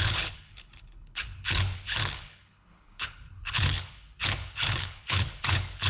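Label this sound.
cordless drill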